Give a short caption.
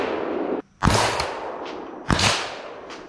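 Four 300 Blackout rifle shots heard from about 50 yards downrange, each a sharp crack with a long fading tail. The first two are unsuppressed 147-grain supersonic rounds from an 8.5-inch short-barrelled rifle. The sound cuts off abruptly shortly before the third shot.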